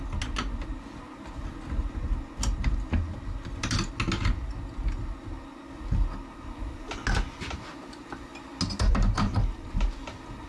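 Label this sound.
wrench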